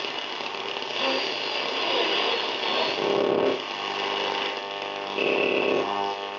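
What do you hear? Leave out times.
1945 Westinghouse H-125 Little Jewel tube radio being tuned across the AM band: static and hiss.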